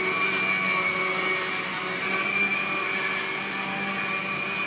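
Steady whir of a small electric motor with a high, even whine over it.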